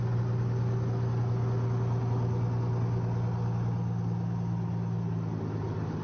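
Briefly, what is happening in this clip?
Engine of a wooden tour boat running steadily under way, a loud low drone with water rushing past the hull.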